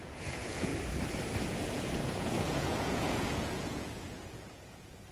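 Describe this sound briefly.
Ocean surf washing in shallow water, with wind buffeting the microphone.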